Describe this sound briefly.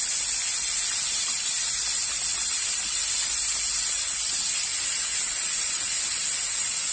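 Pieces of scad fish frying in hot oil in a wok: a loud, steady sizzle.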